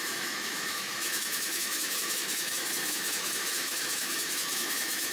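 Salt shaker shaken over raw meat in a plastic box: a fast, even rattle of about eight shakes a second for roughly four seconds, over a steady background hiss.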